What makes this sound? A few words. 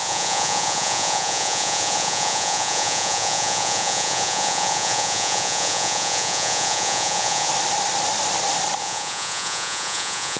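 stream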